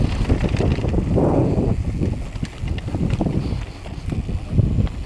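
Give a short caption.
Wind buffeting the microphone of a camera on a mountain biker riding fast down a dirt and gravel track, with tyre noise on the ground and scattered small rattles from the bike.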